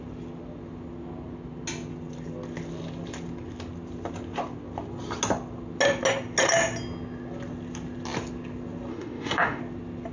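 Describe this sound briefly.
Large square ice cubes pushed out of a silicone ice-cube tray and dropped into a tall drinking glass, clinking and knocking against the glass in several quick clusters.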